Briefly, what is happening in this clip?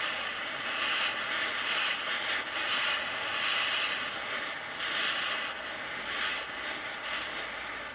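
Handheld gas torch burning with a steady hissing roar while its flame plays on a screwdriver and a PVC fitting.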